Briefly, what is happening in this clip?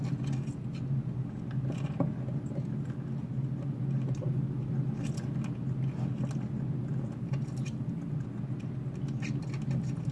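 Two purple pincher hermit crabs digging in sand substrate: irregular scratching, pattering of flung sand grains and small clicks, in clusters, over a steady low hum.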